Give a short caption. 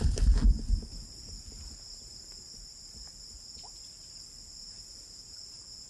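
Steady, faint, high-pitched chorus of night insects in swamp grass.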